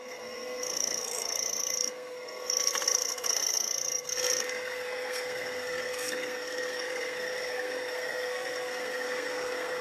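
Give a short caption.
Metal lathe running under cut, turning down a spinning metal bar, with a steady machine hum.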